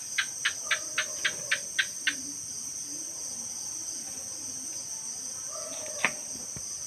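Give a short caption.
Night insects, crickets, chirring in a steady high drone.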